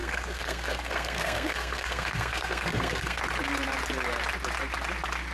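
Audience applauding: many separate hand claps, sparse enough that single claps stand out, over a steady low hum.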